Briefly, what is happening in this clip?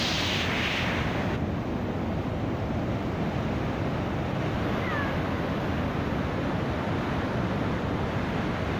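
Steady roar of Iguazú Falls: a huge volume of muddy, flood-high water plunging over the cliffs in a dense, unbroken rush.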